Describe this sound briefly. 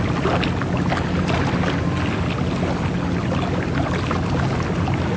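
A container ship passing close by: a steady low engine drone under the rushing and splashing of its bow wave.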